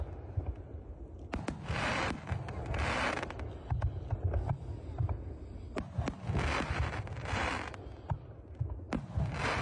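Fireworks display with aerial shells bursting in sharp bangs, some in quick pairs. Between the bangs come stretches of hissing crackle from the stars and rising comets.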